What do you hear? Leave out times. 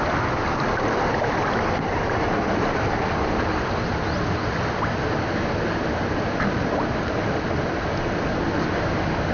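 Shallow water sloshing and splashing steadily, with scattered small clicks and splashes.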